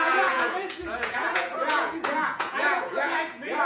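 A group of young people laughing and exclaiming over each other while one of them claps his hands several times, sharp and irregular.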